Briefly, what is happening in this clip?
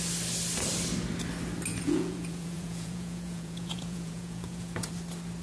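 Scattered sharp little clicks and taps of fingers and a small tool on the brass parts of an antique mechanical alarm clock movement being taken apart, over a steady low hum.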